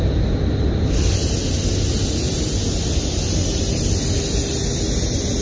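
Steady low rumble of a stopped CPTM Série 2100 electric train, with a loud hiss of compressed air venting that starts suddenly about half a second in and keeps going.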